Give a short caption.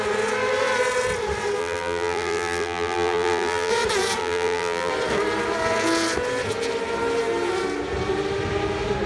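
Several racing motorcycles passing in a stream, their high-revving engine notes overlapping.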